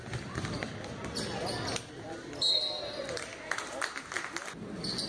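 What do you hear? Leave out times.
Basketball being dribbled on a gym's hardwood court, with sneakers squeaking and players and spectators calling out, echoing in the hall.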